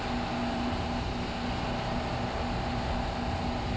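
Wakesurf boat's inboard engine running at a steady speed, a constant hum over the rush of its churning wake.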